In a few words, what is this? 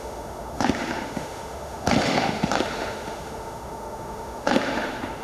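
firework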